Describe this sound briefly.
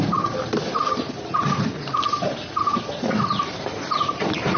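Eating by hand: fingers mixing rice and curry on a plate, and chewing, in irregular soft bursts.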